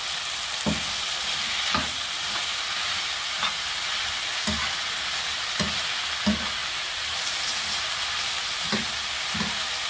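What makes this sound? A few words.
stir-frying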